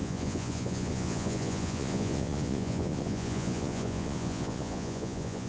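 Wind buffeting the microphone over the steady wash of small waves breaking and running up a sandy beach.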